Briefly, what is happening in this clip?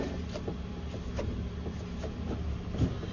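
Large kitchen knife slicing boiled beef on a wooden cutting board: about ten short knocks of the blade reaching the board at an uneven pace, the first the loudest, over a steady low hum.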